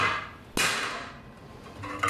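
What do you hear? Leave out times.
A hand hammer striking sheet steel on an anvil, each blow ringing with a short metallic tail, forming a rounded corner in a patch panel.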